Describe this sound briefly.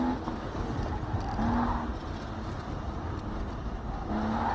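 BMW E36 M3's straight-six engine, heard from inside the cabin, revving up and dropping again and again as the car is driven hard through an autocross course. The tyres squeal in the corners several times.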